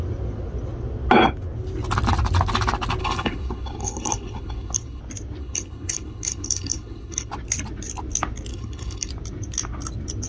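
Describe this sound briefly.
Close-up handling sounds of packing a hookah bowl with moist shisha tobacco. A few sharp knocks and clinks of the bowl come first.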